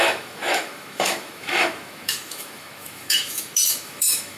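Two knives scraping through flour and cold butter and lard on a wooden counter, cutting the fat into pastry with strokes about twice a second; a few sharper clicks of the blades near the end.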